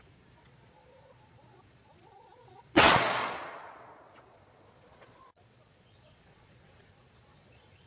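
A single 9mm pistol shot about two and a half seconds in: one sharp, loud crack that dies away over about two seconds as it echoes.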